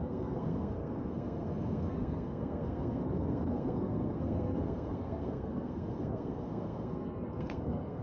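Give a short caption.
Steady low rumbling noise with no clear tone.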